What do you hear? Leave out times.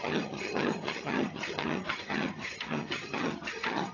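Old stationary diesel oil engine running with a rapid, even clatter of mechanical knocks.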